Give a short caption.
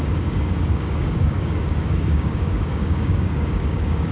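Steady cabin noise inside an Airbus A319 in flight on approach: a low engine and airflow rumble with a faint steady hum above it.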